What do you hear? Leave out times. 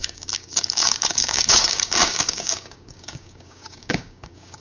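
Foil trading-card pack wrapper crinkling and tearing, with short clicks and snaps of cards being handled and flipped through by hand.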